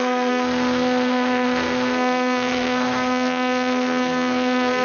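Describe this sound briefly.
Electric motor and propeller of a ParkZone T-28 RC plane heard from on board.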